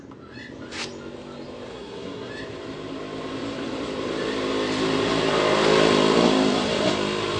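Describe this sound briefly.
Chickens clucking and chirping, with a loud knock and a few smaller clicks.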